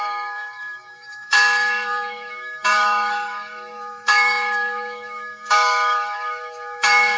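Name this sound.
bell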